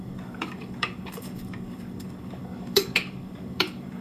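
A metal spoon clinking against the rim of a glass jar, about six sharp clinks, as apple pie filling is tipped out past it. A faint steady hum runs underneath.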